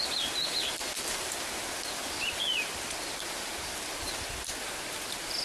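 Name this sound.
bird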